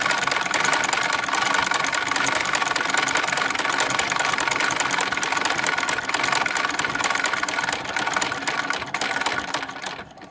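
Antique American Buttonhole and Overseaming Model 1 sewing machine running steadily while winding a bobbin, its needle mechanism running too because it cannot be disengaged: a rapid, even clatter of clicks with a whir. It dies away about nine and a half seconds in.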